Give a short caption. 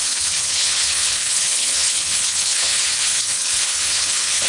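Chopped spinach sizzling in hot oil in a frying pan with sautéed carrot, onion and red pepper.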